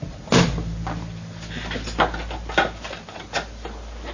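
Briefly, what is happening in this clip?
Trading cards and a card box being handled on a table.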